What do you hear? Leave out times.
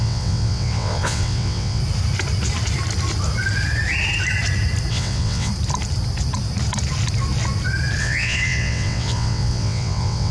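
Forest ambience: a steady high insect drone with a low background rumble, two short rising calls, and a few scattered sharp clicks.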